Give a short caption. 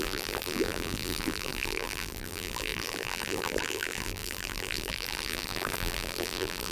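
River water trickling and flowing, with scattered small knocks and rustles close by.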